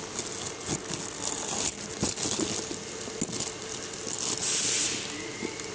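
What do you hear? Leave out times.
Clear plastic wrap crinkling and nylon garage door rollers on zinc-plated steel stems knocking together as a bundle of them is handled.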